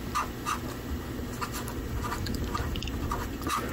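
Marker pen writing on a paper worksheet: a faint series of short strokes on the paper, with a slightly louder one near the end.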